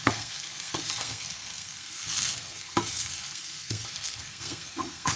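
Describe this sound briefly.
Cabbage leaves frying in hot oil in a frying pan with a faint sizzle, stirred with a plastic slotted spatula and a wooden spoon that knock and scrape against the pan now and then.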